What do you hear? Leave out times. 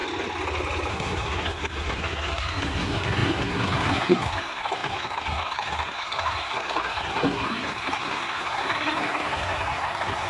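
Sonalika tractor's diesel engine running as the tractor pulls through a flooded, muddy paddy field.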